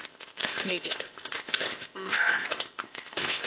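A crinkly plastic snack bag crackling and rustling in the hands as it is pulled and twisted in an attempt to tear it open.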